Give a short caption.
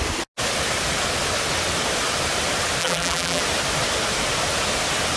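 Steady rush of water from a rocky mountain stream with small cascades and waterfalls. It is heard over several cut-together shots, so the level jumps abruptly.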